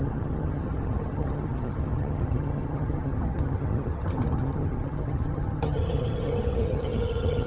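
Steady low road and engine rumble inside a moving car's cabin. About five and a half seconds in, a phone on speakerphone plays a single two-second ringback tone of the outgoing call, and a voice on the line starts near the end.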